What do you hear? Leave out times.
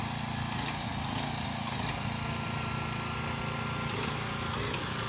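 Small petrol engine of an airless road line-striping machine running steadily, driving its paint pump while it sprays lines.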